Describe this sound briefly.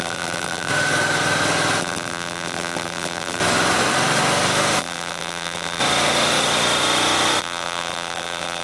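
Portable generator's single-cylinder OHV engine, fuelled with hydrogen, cranked over in several short bursts that fail to catch.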